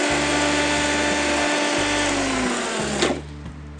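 Preethi mixer grinder running, its small steel jar grinding roasted fennel seeds to powder with a steady whine. The motor slows and stops about three seconds in, with a click.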